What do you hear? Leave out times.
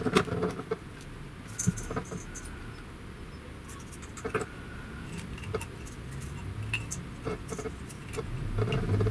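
Parts of a vacuum cleaner motor being handled and fitted back together by hand.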